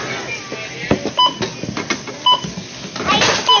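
Checkout barcode scanner beeping three times, about a second apart, as items are scanned, with clatter and rustling of goods being handled between beeps.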